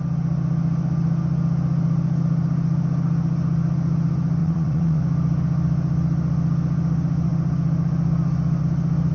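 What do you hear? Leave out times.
DR3000 diesel multiple unit's engine running with a steady low drone, heard from inside the carriage as the train rolls slowly past the platform.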